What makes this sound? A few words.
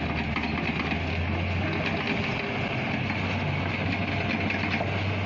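excavator engine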